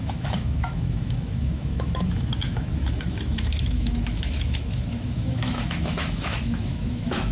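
A bottle of fizzy drink being opened and poured over ice into a glass: liquid splashing and fizzing, with small clicks and clinks of glass and a sharp clink near the end, over a steady low hum.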